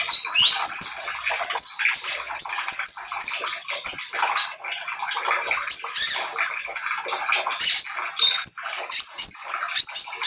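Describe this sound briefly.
Brown-throated sunbird (konin) singing vigorously: a fast, unbroken stream of high chirps and trills in the rapid chattering 'trotol' style.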